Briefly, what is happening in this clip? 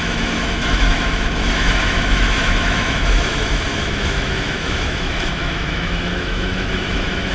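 Snowmobile engine running steadily while riding, with wind buffeting the microphone.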